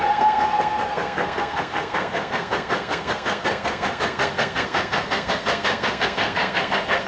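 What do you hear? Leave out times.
Steam locomotive approaching, its rhythmic exhaust beats getting steadily louder.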